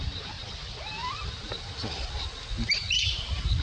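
Infant macaque calling: a short rising whimper about a second in, then a brief high squeal just after three seconds. A low rumble runs underneath.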